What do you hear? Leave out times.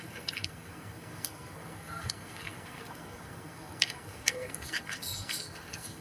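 Tabby cat crunching dry kibble: faint, irregular small crunches and clicks as it chews and picks pellets off a plastic plate.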